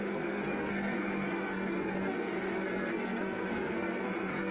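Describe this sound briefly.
Electric meat grinder running steadily as it mincing kubba dough through its cutting plate, a constant motor hum with one even pitch.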